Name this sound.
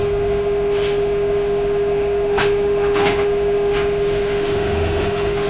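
hum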